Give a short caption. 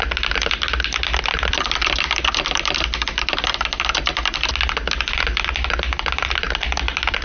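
Typing on a TM680 mechanical keyboard with an aluminium plate, Akko CS Rose Red linear switches and Cherry-profile keycaps: fast runs of keystrokes in several bursts.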